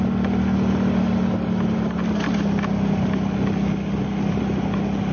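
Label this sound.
motorcycle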